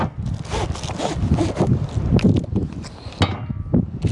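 Workbench rails and their packaging being handled: irregular rustling, scraping and knocks, with one sharp knock about three and a half seconds in.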